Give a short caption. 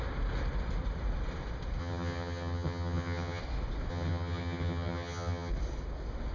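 Freight train of tank cars rolling past: a steady rumble of steel wheels on rail, with a few faint clicks now and then.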